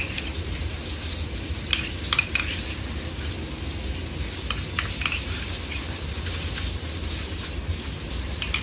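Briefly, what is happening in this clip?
A metal spoon clinking and scraping against a small ceramic ramekin while dolloping out mayonnaise, a few light scattered clicks over a low steady hum.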